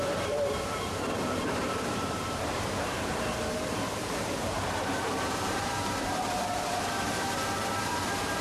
Muezzin of Kalenderhane Camii, Slowing down the rush
Afternoon ezan from this old mosque hidden behind decrepit city walls in Fatih. The muezzin is singing with a miraculous slowliness and procrastination, hereby countering the citys ubiquious rush.